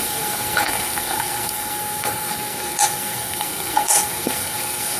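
Sharp little metal clicks as the spring-loaded steel locking latch on a pull gear speed reducer's hub is lifted and let snap back down. There are several clicks, with the two loudest about three and four seconds in.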